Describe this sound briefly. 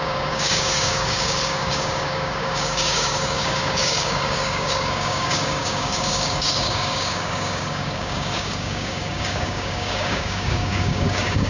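A large vehicle's engine running steadily, most likely the fire engine standing by the burning car.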